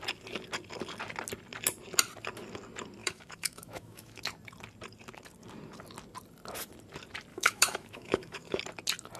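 Close-miked eating sounds of a person chewing a mouthful of spicy Indomie mi goreng noodles with vegetables: irregular wet clicks and smacks from the mouth, with metal chopsticks on the plate as more noodles are gathered.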